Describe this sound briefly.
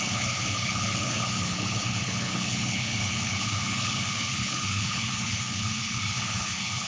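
Heavy tipper dump truck's diesel engine running steadily under a broad hiss as the truck drives over a dirt haul road.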